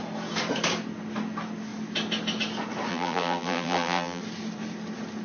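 Scattered clinks and knocks of pans and kitchen utensils over a steady low hum.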